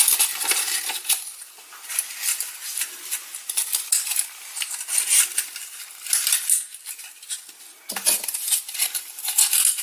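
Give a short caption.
Foam-board model pieces and a paper strip being handled and fitted together by hand: irregular scraping, rustling and small clicks.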